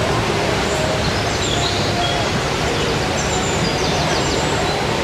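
Bomburu Ella waterfall's falling water making a steady rushing noise, with faint bird calls over it, including a quick trill about four seconds in.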